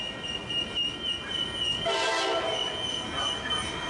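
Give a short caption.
Norfolk Southern freight locomotive's air horn sounding repeated blasts.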